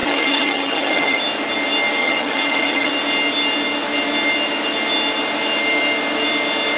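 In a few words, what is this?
lathe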